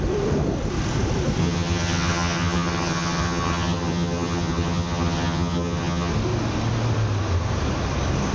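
Road traffic: a steady wash of passing vehicle noise, with a low engine hum growing stronger about halfway through.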